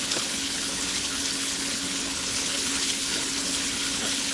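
Sliced sausage sizzling in a hot frying pan: a steady, even hiss.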